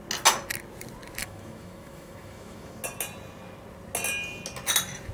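Small glass bowls clinking and tapping on a glass tabletop as ingredients are handled. There are a handful of separate clinks, and one about two and a half seconds in rings briefly.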